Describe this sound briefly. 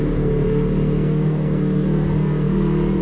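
Side-by-side UTV's engine running steadily under throttle, heard from inside the cab as it drives a dirt trail, the engine speed wavering slightly up and down.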